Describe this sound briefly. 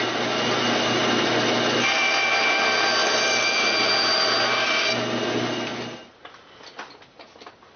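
Rockwell woodworking bandsaw running with a steady motor hum and cutting a small piece of thin plywood, louder while the blade is in the wood.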